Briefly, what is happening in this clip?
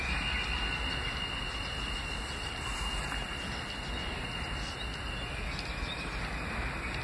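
R160B subway train running away into the distance.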